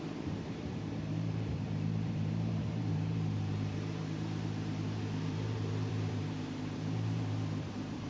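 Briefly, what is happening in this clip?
Turbocharged VW VR6 six-cylinder on a Dynojet chassis dynamometer making a full-throttle power run.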